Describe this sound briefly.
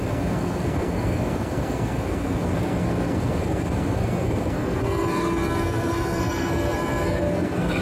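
São Paulo Metro train at a platform.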